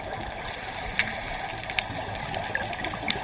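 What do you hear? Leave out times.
Underwater ambient noise heard at a rocky reef.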